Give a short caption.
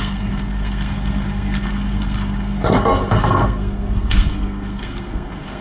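Kitchen utensils and dishes clinking.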